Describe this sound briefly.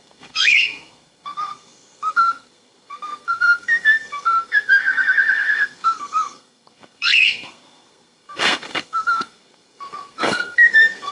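Cockatiel whistling a tune in short phrases, with a trilling held note and two quick upward swoops.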